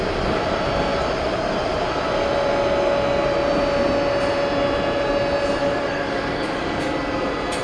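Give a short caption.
1983 Budd Universal Transit Vehicle subway car heard from inside while running at speed: a steady rolling rumble of wheels on rail with a motor whine holding a few steady tones.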